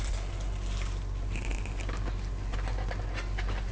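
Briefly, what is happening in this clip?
Plastic shrink wrap being torn and crinkled off a cardboard trading-card box.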